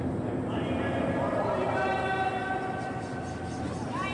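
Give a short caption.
Curling stone rumbling down the pebbled ice.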